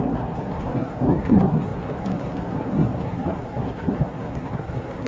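Thunder rumbling in several low surges, loudest about one and a half seconds in, over steady rain.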